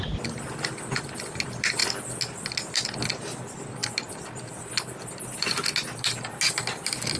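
Screwdriver working a terminal screw on a smart light switch: faint, irregular small metallic clicks and scrapes, with a few sharper clicks among them.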